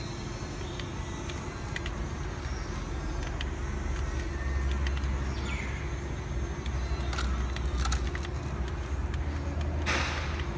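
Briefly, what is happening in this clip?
Radio-controlled model excavator working in sand: its small electric motors and gears run as the boom and bucket dig and swing, over a steady low rumble.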